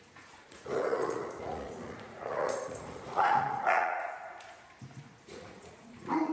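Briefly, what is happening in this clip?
Dogs play-barking and yipping during group play.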